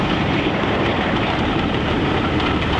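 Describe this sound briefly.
Diesel locomotives, Class 47 no. 47715 'Poseidon' and Class 25 D7629, running steadily under power as they haul a passenger train.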